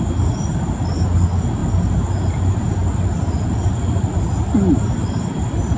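Crickets chirping steadily at night, a high continuous trill with short repeated chirps, over a low steady hum.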